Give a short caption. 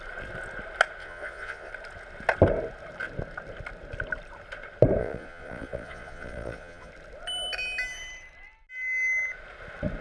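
Underwater hockey play heard underwater in a pool.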